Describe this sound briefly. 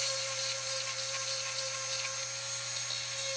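Dremel rotary tool running with a steady high-pitched whine as its small grinding stone sharpens the cutting teeth of a chainsaw chain, taking metal off the underside of each tooth.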